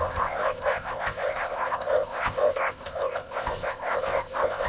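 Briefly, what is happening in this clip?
A pack of large stray dogs barking and yelping without a break, several at once and overlapping, in territorial barking at a stranger who has come into the street they guard.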